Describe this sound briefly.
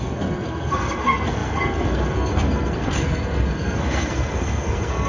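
Tram running on its track, with the wheels giving several short high squeals.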